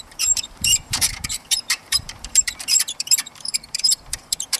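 Rapid, irregular clicking as the leveling crank on a Cub 194 moldboard plow is turned by hand to level the plow bottom, with a dull knock about a second in.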